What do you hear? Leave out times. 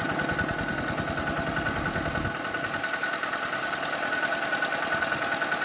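Kubota RT120 walking tractor's single-cylinder diesel engine running steadily with a rapid, even chug as it drives its cage wheels through paddy mud.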